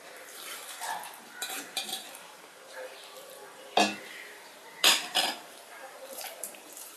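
Stainless-steel dishes clinking as vegetable curry is served onto a steel plate and worked into rice by hand. Soft scraping and squishing run underneath, with one sharp metallic clink about three and a half seconds in and two more in quick succession about a second later.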